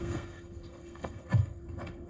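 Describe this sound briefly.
Scattered sharp clicks and knocks of a hard plastic doorbell chime housing being fitted against a wall and onto its mounting screws, about eight in all.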